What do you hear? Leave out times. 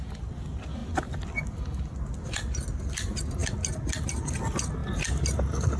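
Hand pruning shears snipping through the roots of a yellow apricot (mai vàng) tree's root ball.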